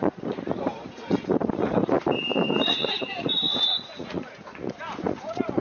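Spectators' voices shouting and talking, with referees' whistles blown about two and a half seconds in, two steady high tones overlapping for about a second and a half as the tackle ends the play.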